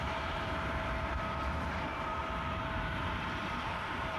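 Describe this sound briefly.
Jet airliner sound at an airport.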